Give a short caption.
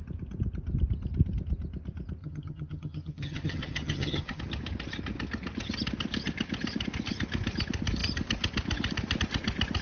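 A small engine running steadily with a fast, even beat.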